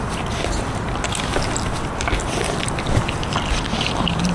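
French bulldog puppy chewing and crunching a raw chicken carcass, with irregular clicks and cracks of teeth on bone. A short low hum sounds near the end.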